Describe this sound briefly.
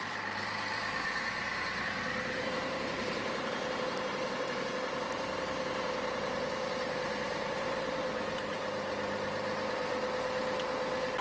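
1994 Scania CN113CLL city bus under way, heard from inside the passenger cabin: engine and drivetrain running steadily with road noise.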